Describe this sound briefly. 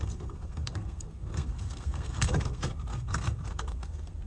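Hard plastic Jeep center console being worked into place around the shift levers: scraping and rattling, with many small clicks and knocks throughout.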